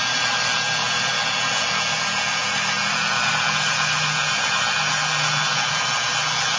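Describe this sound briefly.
Angle grinder running steadily.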